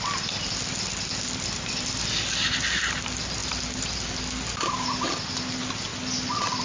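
Wood cooking fire crackling with a few sharp pops, over a low short call repeating about twice a second and a few brief chirps from animals nearby.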